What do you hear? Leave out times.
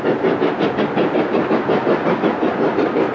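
LNER B1 class 4-6-0 steam locomotive 61264, a two-cylinder engine, working a five-coach train with a fast, even beat of exhaust chuffs and the rumble of the coaches on the rails.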